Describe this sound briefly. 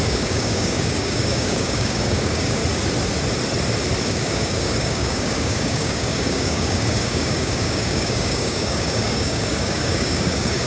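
Steady rushing outdoor noise, like moving water or wind.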